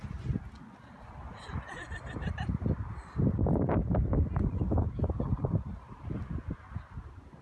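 Wind buffeting the microphone in uneven gusts, loudest for a couple of seconds around the middle, in a wind strong enough to fly a power kite.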